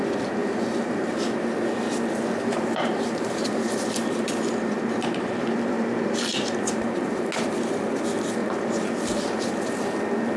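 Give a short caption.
Small hand-work sounds at a bench over a steady hum.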